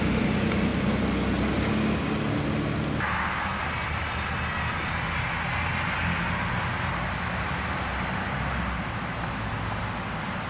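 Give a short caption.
Steady rumble of a car engine.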